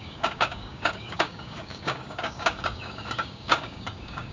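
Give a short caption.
Aluminum slats of a roll-up camp table top clacking as the top is pressed down and hooked onto its folding frame: a string of irregular sharp clicks and knocks.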